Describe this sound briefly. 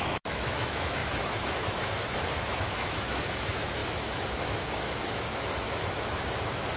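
Steady rush of spring water pouring down past an old mill's water wheel.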